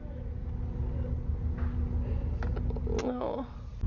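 Ferry's engines droning inside the passenger cabin: a deep rumble with a steady hum over it. A sharp click comes about three seconds in.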